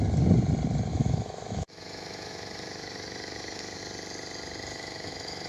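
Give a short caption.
Wind buffeting the microphone in loud, irregular gusts.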